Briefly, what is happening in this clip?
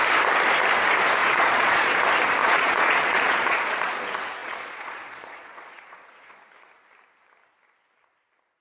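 Audience applauding.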